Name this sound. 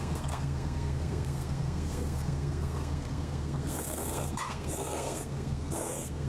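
slurping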